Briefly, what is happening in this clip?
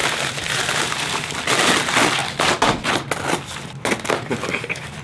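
Plastic mailing envelope crinkling and rustling as it is pulled open and a small cardboard box is taken out, with many small sharp crackles.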